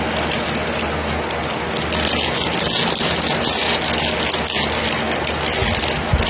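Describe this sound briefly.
Jewelry and small plastic bags being handled and packed away.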